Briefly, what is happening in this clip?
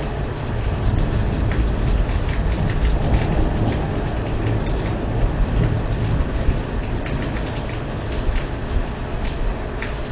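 Rain falling steadily in a storm, with a low rumble underneath and scattered sharp ticks of drops.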